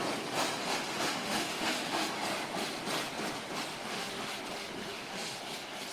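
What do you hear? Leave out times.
Freight train of loaded steel-coil wagons rolling past close by, its wheels clattering in a steady rhythm over the rail joints.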